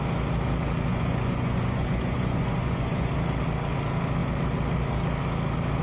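A small engine running steadily at constant speed, with an even low throb and no change in pitch.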